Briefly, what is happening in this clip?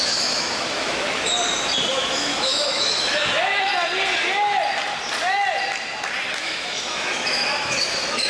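Basketball being played in an echoing hall: sneakers squeak on the court again and again in short, arching chirps, with the ball bouncing and voices calling out.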